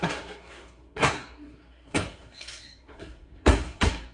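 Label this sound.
dishes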